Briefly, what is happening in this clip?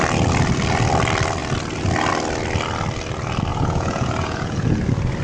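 Piper Arrow single-engine propeller plane climbing out at takeoff power, its engine and propeller droning steadily.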